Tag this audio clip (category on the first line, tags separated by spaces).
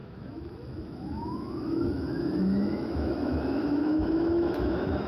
Soundscapes > Urban
rail tram tramway